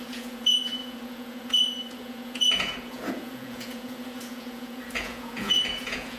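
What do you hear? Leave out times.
Haas TM-1 CNC mill probing cycle: a steady machine hum, with the axes whirring through short moves as a Renishaw spindle touch probe feels the aluminium blank. About a dozen short, high beeps, each with a click, mark the probe's touches.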